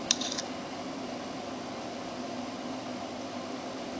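A few light metallic clicks as a cylindrical magnet is set against the metal frame of the test device, about half a second in, followed by a faint steady background hum.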